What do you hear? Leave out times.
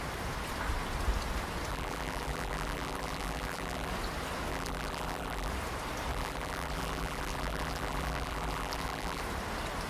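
Steady rainfall with scattered individual drops ticking.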